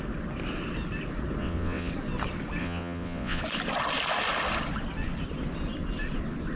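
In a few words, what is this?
splash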